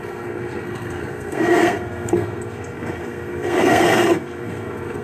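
Spicy noodles being slurped in from chopsticks twice, a short slurp about one and a half seconds in and a longer one about three and a half seconds in, with a sharp click between them, over a steady low hum.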